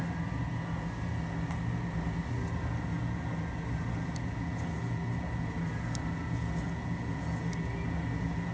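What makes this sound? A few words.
machinery hum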